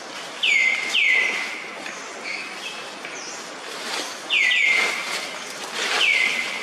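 A bird calling in five clear notes, two close pairs and then a single, each starting high, dropping quickly and then holding one steady pitch. A faint steady outdoor hiss runs underneath.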